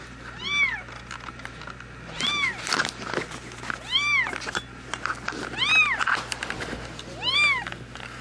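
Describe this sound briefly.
A newborn kitten mewing over and over.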